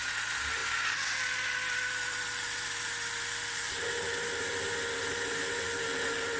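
Xiaomi Mijia Pinlo portable blender's 70-watt battery motor running, its blades spinning through a watery mix of peppers and onion with a steady whine. The sound stops abruptly at the end.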